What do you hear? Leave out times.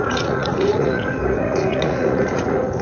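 A dog chewing a dry biscuit, with a few sharp crunches among quieter mouthing.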